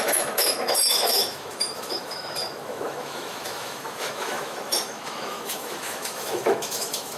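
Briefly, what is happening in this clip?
Hanging steel chains clinking and rattling as they are handled.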